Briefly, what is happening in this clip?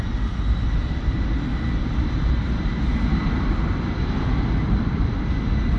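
Jet airliner's engines spooling up to takeoff thrust.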